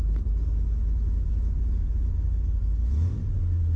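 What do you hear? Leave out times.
1965 Corvette L79 327 V8 running, heard from inside the cabin with a loud, deep, steady sound.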